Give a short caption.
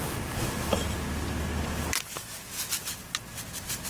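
Chopsticks stirring yakisoba in a pan.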